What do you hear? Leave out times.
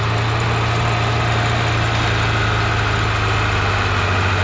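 New Holland TB120 tractor's diesel engine running steadily as it pulls a New Holland 1036 bale wagon picking up small square bales.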